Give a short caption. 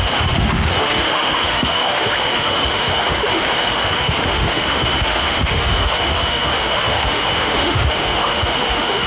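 Shallow mountain stream running over rocks and pebbles, a steady babble of flowing water.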